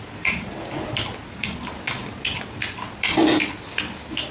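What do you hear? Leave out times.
Close-up chewing and crunching of firm green mango slices: many small wet crunches and mouth clicks.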